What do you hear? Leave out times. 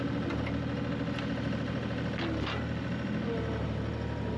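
Pieces of firewood knocking and clattering over a steadily running engine.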